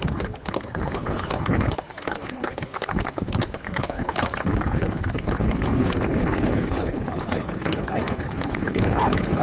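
Overlapping chatter of rugby players' voices, with many short, sharp slaps throughout from hands meeting as the players shake hands down the line.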